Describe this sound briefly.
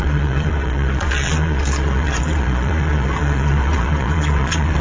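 Steady low hum of a car idling, heard inside the cabin, with a few short clicks and scrapes of a plastic fork in a paper fry tray and of chewing.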